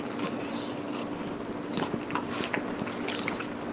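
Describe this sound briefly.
Cavalier King Charles Spaniel crunching and chewing raw carrot pieces.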